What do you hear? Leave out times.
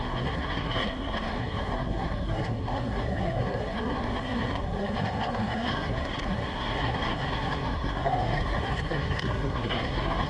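ATV engine running while riding over rough river ice, its pitch rising and falling slowly as the throttle changes, over a dense, steady rumble.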